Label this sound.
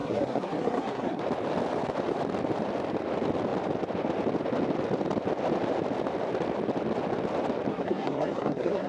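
wind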